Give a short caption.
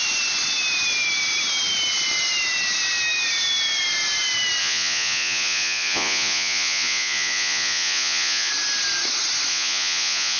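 Fireworks castle tower with its spinning fire wheels burning: a loud, steady hiss of burning pyrotechnic composition.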